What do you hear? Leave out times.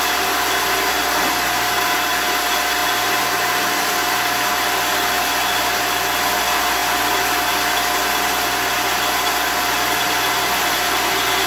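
1954 Shopsmith in drill-press mode running steadily, a constant motor hum with a steady whine, while its Forstner bit bores repeated holes into a solid wooden bass body.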